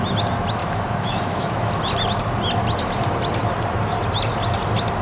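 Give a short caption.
Small birds chirping, many short high calls repeated throughout, over a steady low background rumble.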